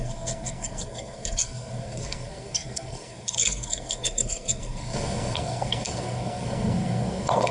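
Small metallic clicks and taps as the brass fittings of a model steam engine's boiler are handled. After a few seconds a faint steady hiss sets in, with one sharp click about two-thirds of the way through and a brief loud hiss near the end as the gas burner in the firebox is lit.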